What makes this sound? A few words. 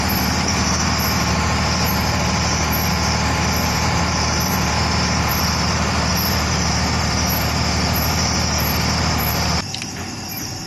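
insects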